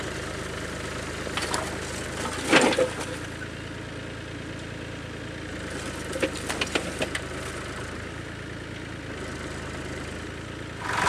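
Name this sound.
tractor engine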